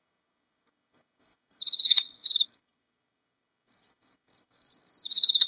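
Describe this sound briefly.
Katydid calling loudly.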